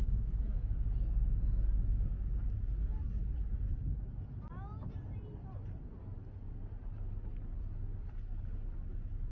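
A boat's engine rumbling low across the water, loudest for the first four seconds and then fading, under background chatter; a short high rising call sounds about five seconds in.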